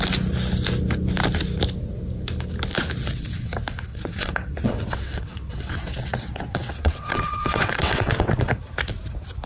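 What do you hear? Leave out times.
Paper and tape being handled: scattered small crinkles, clicks and rustles.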